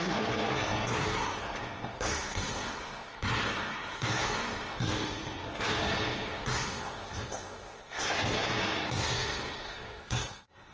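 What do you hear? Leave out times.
A basketball being dribbled on an indoor court, a steady run of bounces, each one echoing in the large hall, with a few short high squeaks.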